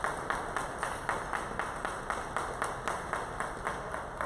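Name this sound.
clapping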